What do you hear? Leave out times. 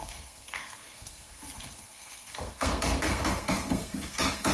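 Onions and peppers frying gently in oil in a frying pan, with a faint sizzle, stirred with a utensil that scrapes and taps against the pan.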